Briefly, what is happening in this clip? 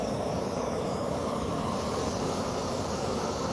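Big torch flame burning with a loud, steady, unbroken roar, charring wooden posts.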